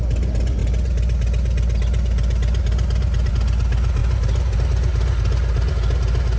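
Harley-Davidson Road Glide's V-twin engine idling, a steady low rumble.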